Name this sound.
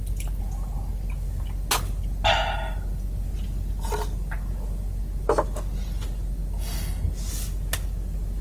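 food packaging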